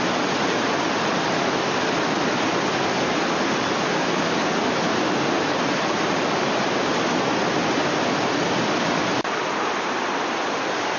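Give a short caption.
The Ganges in flood: a wide torrent of floodwater rushing loudly and steadily.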